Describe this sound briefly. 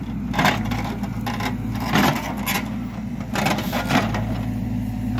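Hidromek backhoe loader's diesel engine working under load.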